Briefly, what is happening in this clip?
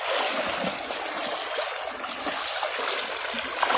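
Rushing water of a swollen, muddy stream, a steady hiss.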